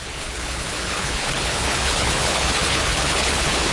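Rain falling, fading in from quiet and growing steadily louder.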